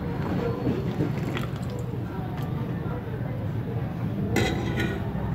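Metal ladle working in a pot of soup broth, with faint clinks against the pot and two sharper clinks a little before the end.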